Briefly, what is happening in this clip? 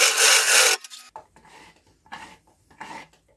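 A hollowing tool cutting inside a spinning monkey puzzle wood vase on a lathe, through the vase's narrow neck.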